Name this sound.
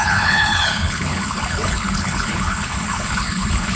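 rooster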